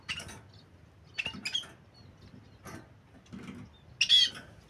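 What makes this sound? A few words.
finch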